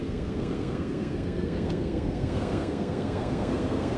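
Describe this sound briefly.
Strong ocean surf breaking and washing up the beach: a steady, loud rush of water.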